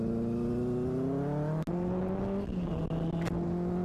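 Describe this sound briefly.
Motorcycle engine accelerating.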